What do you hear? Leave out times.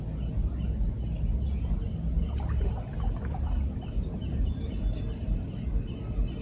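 Wildlife from the riverside forest.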